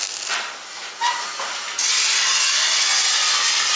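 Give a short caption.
Stick (arc) welding on a steel chassis frame.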